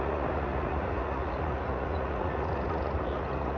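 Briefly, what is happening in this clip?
Amtrak California Zephyr passenger train of double-deck Superliner cars rolling along the track: a steady rumble of wheels on rail.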